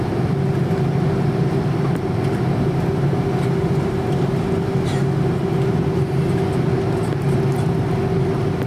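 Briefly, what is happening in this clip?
Steady cabin hum of an Airbus A330-300 taxiing, heard from a window seat over the wing, with a few low tones held throughout. The aircraft has Rolls-Royce Trent 700 engines.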